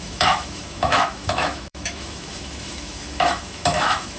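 A spatula stirring grated carrot and beetroot frying in oil in a frying pan: about five short scraping strokes over a steady sizzle.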